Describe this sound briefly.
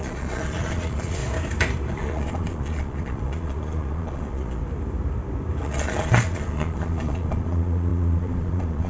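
Pages of a paper CD booklet being turned and handled, with scattered soft rustles and sharp little clicks at irregular intervals.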